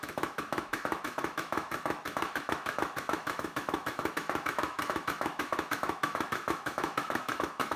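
Homemade pellet drum made of two paper plates on a wooden spoon handle, twirled back and forth between the palms so two balls of foil on strings beat on the plates. It makes a fast, even rattle of taps, many a second, really good and loud.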